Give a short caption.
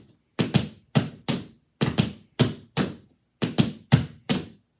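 Tap shoes' metal taps striking a hard mat in quick rhythmic runs of sharp clicks, with brief breaks between phrases.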